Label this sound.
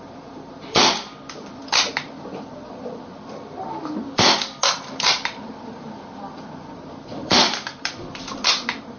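airsoft revolver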